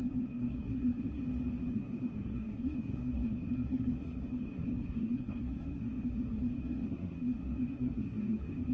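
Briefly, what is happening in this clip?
Airbus A319-114 cabin noise at a window seat in flight: a steady drone from the airflow and the CFM56 turbofans.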